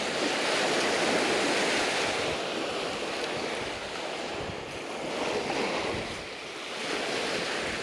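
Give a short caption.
Ocean surf breaking and washing up on a sandy beach, a steady rush that swells and eases as the waves come in.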